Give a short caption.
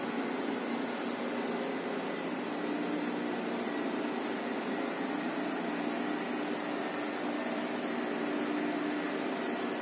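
High-speed tissue paper slitting machine running at about 576 metres a minute: a steady mechanical whir of rollers and the moving paper web.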